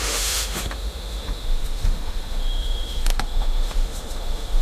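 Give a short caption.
Insects trilling steadily in woodland in a high, even pitch, over a low rumble.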